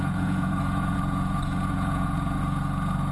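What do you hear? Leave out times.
Motorcycle engine running at a steady cruise.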